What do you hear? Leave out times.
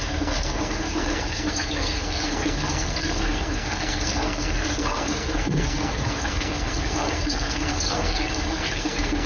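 Steady running-water sound, like a tap or a trickle.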